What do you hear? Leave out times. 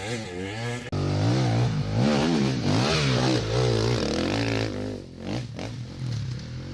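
Enduro dirt-bike engines revving, the pitch climbing and dropping as the throttle is worked.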